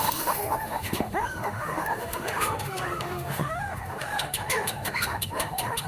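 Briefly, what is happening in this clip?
A litter of very young blue nose pit bull puppies whining and squealing, many high cries overlapping and wavering up and down without a break.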